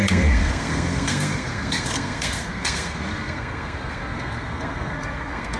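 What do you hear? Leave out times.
A vehicle engine revs.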